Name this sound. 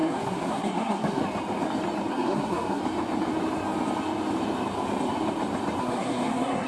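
train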